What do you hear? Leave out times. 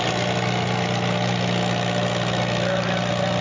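Farmall M tractor's four-cylinder engine idling steadily.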